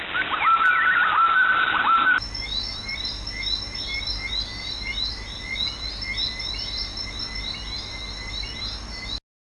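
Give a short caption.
Recorded birdsong.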